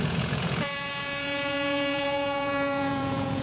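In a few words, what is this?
diesel locomotive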